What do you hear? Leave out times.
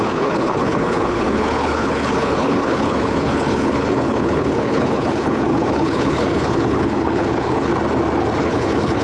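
Small air-cooled engine of a hydraulic power pack running steadily, driving the pump for the excavator's hydraulics.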